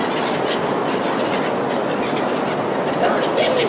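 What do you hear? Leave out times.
Seagulls calling now and then over a steady rush of outdoor background noise.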